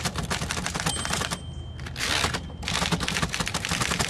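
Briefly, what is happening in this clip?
Rapid typing on a 1925 Remington Model 2 portable typewriter: fast runs of sharp typebar strikes on the platen, broken by a few short pauses.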